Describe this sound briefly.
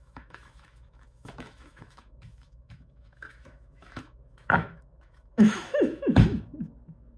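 Tarot cards being handled and shuffled: scattered light taps and flicks of card stock.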